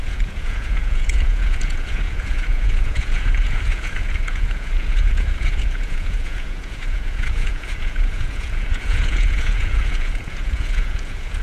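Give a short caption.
Diamondback Recoil 29er mountain bike ridden fast over a dirt singletrack: tyres rumbling over dirt and stones, with wind buffeting the microphone.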